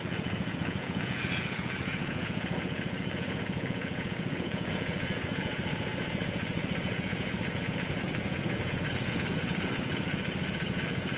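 Air compressor running steadily with a fast, even engine-like chugging. It feeds a spray gun that is painting.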